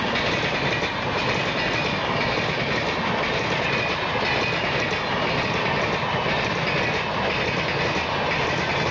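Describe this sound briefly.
Purushottam Express passenger coaches passing at speed, with a steady rush of wheels clattering on the rails.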